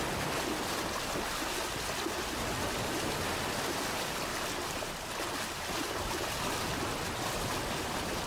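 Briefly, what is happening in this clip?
Waterfall and rapids rushing steadily.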